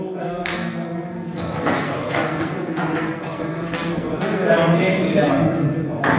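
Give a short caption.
Table tennis rally: the ball clicking off the paddles and the table in quick, repeated hits.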